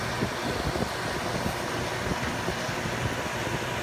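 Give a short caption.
Emmepi refrigerator's condenser fans running: a steady rush of air from the fan blades over a steady low hum.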